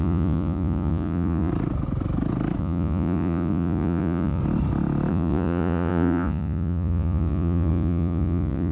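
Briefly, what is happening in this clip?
Racing vehicle engine running hard throughout, its pitch rising and falling as it accelerates and changes speed.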